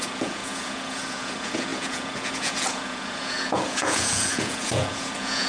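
Cardboard phone box being opened by hand on a wooden table: light rubbing as the lid is slid off, then a few sharp knocks in the second half as the box parts are set down on the desk.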